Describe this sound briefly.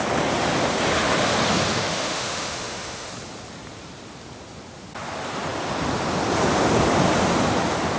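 Ocean surf breaking and washing up a sandy beach, in two surges that swell and fade.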